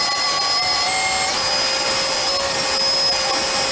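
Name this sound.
lathe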